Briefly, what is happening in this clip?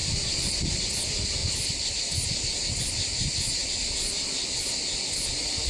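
Insects singing.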